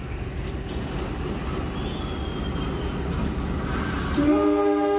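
A low steady rumble from a KAI CC 203 diesel-electric locomotive standing at the platform. About four and a half seconds in, its horn starts a long steady chord of several notes, the departure signal.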